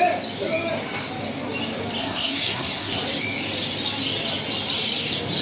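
Many caged birds chirping and chattering at once, a steady high din of overlapping calls.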